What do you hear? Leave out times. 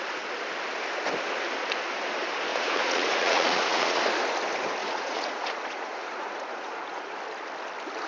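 Kayak running small river rapids.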